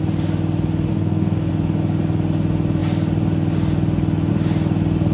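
Truck-mounted leaf vacuum's gas engine running at a steady drone, with faint scrapes of a broom on asphalt now and then.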